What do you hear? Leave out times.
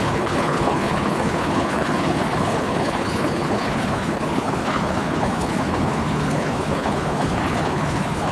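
Steady city road traffic: cars passing with a continuous hum of engines and tyres.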